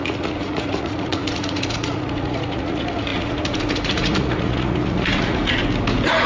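Scattered clicks of computer keyboard typing over a steady hum. A low drone swells in about four seconds in, and a loud, harsh burst of noise breaks in near the end.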